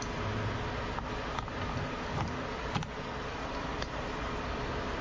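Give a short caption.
Steady rumble of an idling semi truck's diesel engine, with a few sharp metal clicks and knocks as the trailer's air-hose gladhands and coiled lines are handled.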